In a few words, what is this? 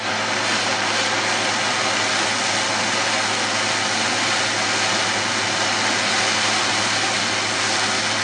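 propane torch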